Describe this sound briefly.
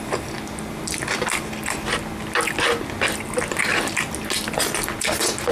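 Close-up eating sounds of chicken in spicy tomato sauce eaten by hand: irregular wet smacks of chewing, biting and finger-licking.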